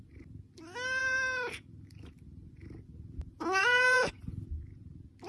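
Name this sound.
cat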